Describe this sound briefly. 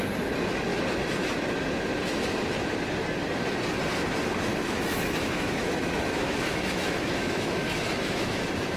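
Empty coke hopper cars of a freight train rolling past close by: a steady rumble with the clatter of wheels on the rails.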